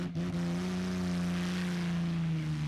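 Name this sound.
car engine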